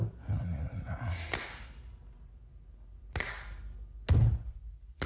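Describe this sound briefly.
Sparse sharp percussive hits in the soundtrack, about seven at uneven intervals, each ringing out in a long reverberating tail.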